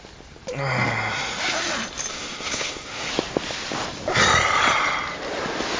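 A man's drowsy waking groan and breathy sighs as he stretches, with a sleeping bag rustling as he pulls his legs out of it.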